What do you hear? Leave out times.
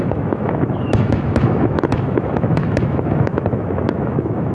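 Fireworks display going off without a break: a dense rumble of overlapping bursts with many sharp cracks throughout.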